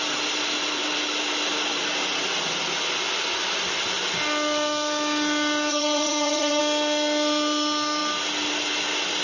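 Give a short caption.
CNC wood lathe's electric router spindles whining at a steady pitch as their cutters carve spiral twists into two square wooden blanks.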